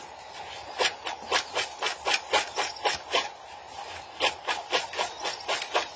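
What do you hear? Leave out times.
Milled dry coffee tossed again and again in a plastic bowl to winnow off the husks.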